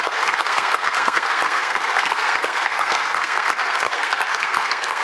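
Large audience of about 400 people applauding steadily, a dense patter of many hands clapping that echoes in a large hall.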